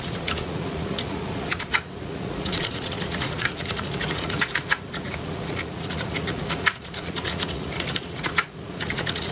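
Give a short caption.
Continuous typing on a mechanical keyboard with lubed Cherry Silent Black linear switches, a plastic plate and DSA keycaps: quick, irregular, muted key strokes. The switches' scratchy sound is strongly amplified by the sound editing; the switches themselves are almost inaudible.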